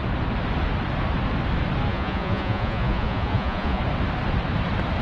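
Steady roar of the rain-swollen Athirappilly river and waterfall, in spate with the dam upstream opened, under falling rain.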